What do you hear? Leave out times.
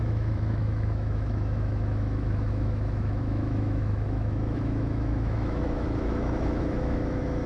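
Suzuki DR650's single-cylinder four-stroke engine running steadily as the motorcycle rides along a gravel road, with tyre and wind noise.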